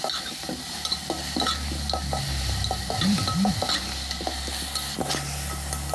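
A metal ladle stirring and scraping mutton pieces and chopped onion in an aluminium pressure cooker pot, over a steady sizzle of frying oil. The ladle clicks and scrapes against the pot two or three times a second.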